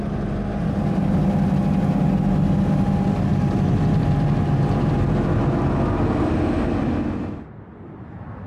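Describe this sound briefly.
Heavy diesel road-paving machinery (asphalt paver and feeder) running, a steady engine drone with a few shifts in character.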